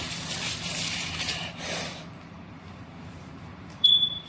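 Heavy, fast breathing close to the microphone for about two seconds, then a single sharp metallic clink with a short high ring near the end.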